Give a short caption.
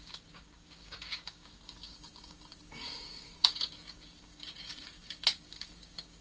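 Small plastic clicks and rattles from a Transformers Generations Goldfire toy car being handled as its stuck door panels are forced loose. The clicks come irregularly throughout.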